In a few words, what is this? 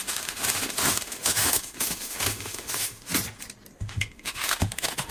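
plastic bag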